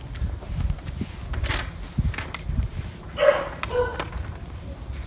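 Footsteps and low handheld-phone rumble as someone walks and turns on a patio, with two short pitched animal calls about three and three and a half seconds in.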